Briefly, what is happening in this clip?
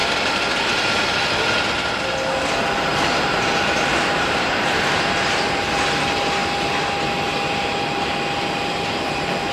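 Airbus A320-family airliner's twin jet engines at takeoff thrust during the takeoff roll: a steady, loud roar with a high whine held over it.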